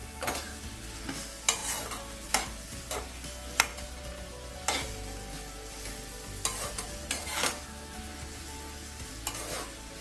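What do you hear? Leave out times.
Steel spoon stirring chopped vegetables in a metal kadai, with irregular scrapes and knocks against the pan over a steady sizzle of frying.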